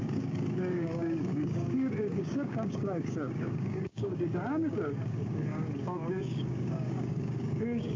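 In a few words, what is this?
voices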